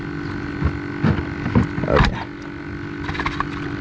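Knocks and rattles from a plastic fish-measuring tube being handled on a cooler lid as a crappie is slid out; the loudest is a single sharp knock about two seconds in. Under it runs a steady small electric-motor hum.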